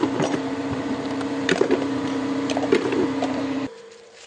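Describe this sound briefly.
Metal alternator parts clinking and knocking against each other and the metal tray as they are washed and handled, over a steady mechanical hum.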